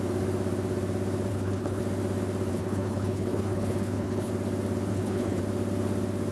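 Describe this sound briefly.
A wooden river tour boat's engine running steadily under way.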